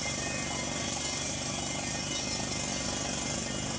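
Truck-mounted down-the-hole (DTH) water well drilling rig drilling: engine and 1100 cfm air compressor running steadily under the rapid hammering of the DTH hammer, with compressed air blasting dust and cuttings out of the borehole.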